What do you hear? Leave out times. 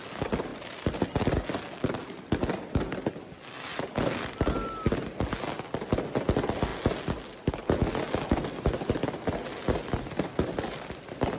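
Firecrackers and fireworks going off at close range in a dense, unbroken barrage of bangs and crackling.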